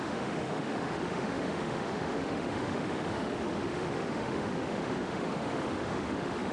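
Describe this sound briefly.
Steady rushing of a fast mountain river running in white water over boulders.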